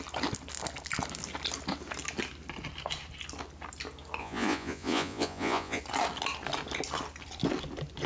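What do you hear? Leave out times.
Close-miked chewing and crunching of breaded fried chicken fingers, with irregular crisp crunches throughout.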